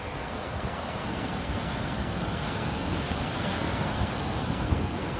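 Atlantic Ocean surf breaking and washing over rocky ledges: a steady rush of white water that swells a little in the middle.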